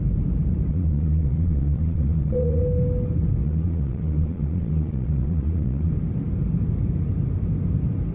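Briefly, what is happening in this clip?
Airbus A320 cabin noise heard from a window seat on approach: a steady low rumble of the engines and the airflow past the fuselage.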